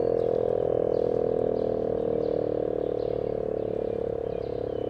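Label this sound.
siren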